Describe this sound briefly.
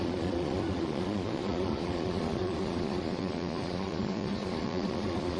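Resistor-controlled Meitetsu 100 series electric train running at a steady speed through the subway tunnel: a constant drone of traction motors and wheels on rail, with a steady hum that neither rises nor falls.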